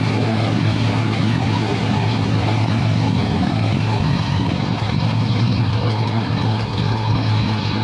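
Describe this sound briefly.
Steady droning noise with a constant low hum underneath, with no beat and no voice.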